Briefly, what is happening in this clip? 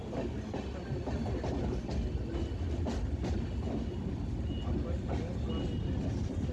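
Passenger train running, heard from inside the coach: a steady rumble of wheels on rail with short knocks over the rail joints and points.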